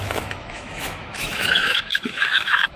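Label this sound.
metal object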